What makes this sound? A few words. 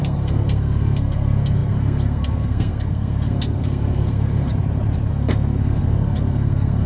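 diesel engine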